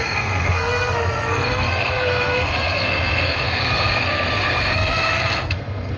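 Winch on the Toyota Tacoma's front bumper whining steadily under load as it hauls the truck through deep snow, over a low rumble; the whine wavers a little in pitch and cuts off shortly before the end.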